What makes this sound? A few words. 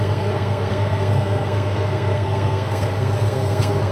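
machine hum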